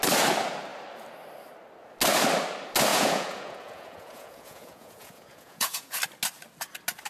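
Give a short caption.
AR-style rifle firing at steady pace.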